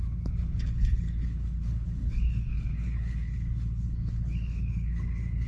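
Ginger cat purring close up as its chin is scratched, a low steady rumble. A bird calls twice in the background, each call a falling whistle that levels off.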